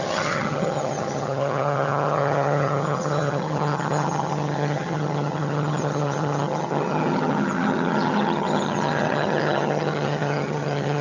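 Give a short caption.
VPM M16 gyroplane's engine and propeller running steadily in flight, the sound growing louder as the aircraft approaches.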